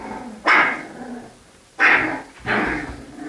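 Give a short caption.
Two small dogs barking at each other in a fight: a run of short, loud barks in quick, irregular bursts.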